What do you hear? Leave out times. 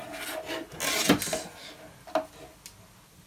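Handling noise as a plastic ruler and a sleeved PSU cable are moved and rubbed against a wooden desk top.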